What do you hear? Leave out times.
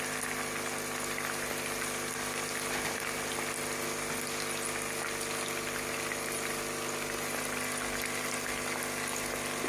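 Cornflour-coated chicken strips deep-frying in a kadai of hot oil: a steady bubbling sizzle full of fine crackles, over a steady low hum.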